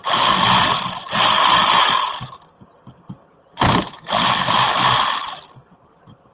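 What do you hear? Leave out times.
Cordless electric ratchet running in bursts as it backs out the bolts holding the AC expansion valve block.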